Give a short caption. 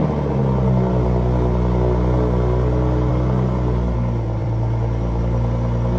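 BMW Z4 G29's 2.0-litre four-cylinder engine through a Guerrilla Bypass exhaust with the bypass valves open and the mid muffler deleted.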